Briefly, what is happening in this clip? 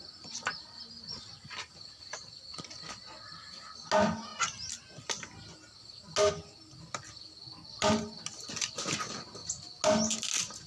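Machete chopping dry branches on a log.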